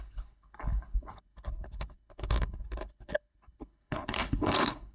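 A brush's bristles sweeping dust off a laptop's plastic bottom case in short scratchy strokes, followed about four seconds in by a few louder knocks and clatter of handling as the laptop and tools are set down.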